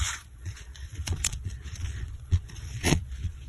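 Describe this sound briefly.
A gloved hand digging in soil among roots: irregular scraping and crackling of dirt and roots, with small knocks.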